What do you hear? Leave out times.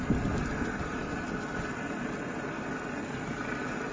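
Marinated chicken pieces sizzling steadily as they fry in hot oil in a non-stick wok, being turned with tongs.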